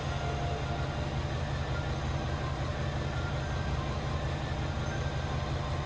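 Steady low rumble of a KiHa 281 series diesel express train's engines idling as it stands at the platform before departure.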